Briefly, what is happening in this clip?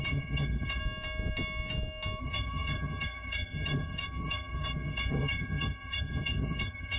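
Diesel freight locomotives approaching and sounding a multi-chime air horn in the grade-crossing pattern.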